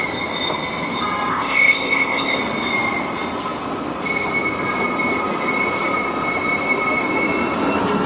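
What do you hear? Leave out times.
Tram wheels squealing on the rails: high, steady screeches that break off and come back over the rumble of a passing tram.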